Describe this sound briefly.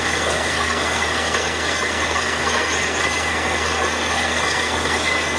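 Truck-mounted borewell drilling rig and its engine-driven air compressor running steadily while drilling: a continuous engine drone under an even hiss, with no change in pace or load.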